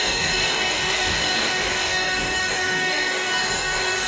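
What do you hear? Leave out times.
Small handheld electric air blower running steadily with a motor hum and whine. It is blowing wet acrylic pouring paint outward across a tile to open a bloom.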